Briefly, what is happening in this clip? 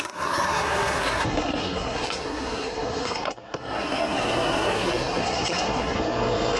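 Skateboard wheels rolling on smooth concrete with a steady grinding rumble, broken several times by sharp wooden clacks of the tail popping and the board landing from ollies.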